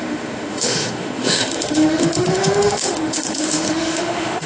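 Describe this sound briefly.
Hand ratchet clicking in short irregular runs, with metal taps, as the nuts are backed off the ARP head studs of a Subaru EJ cylinder head.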